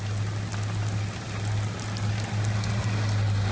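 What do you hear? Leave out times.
Rain falling and dripping onto surfaces over a steady low hum.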